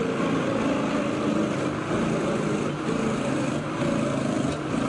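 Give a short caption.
Large truck-mounted wood chipper running under load as it chips whole logs, a steady loud machine drone with a wavering engine note and dense irregular cracking and knocking from the wood going through.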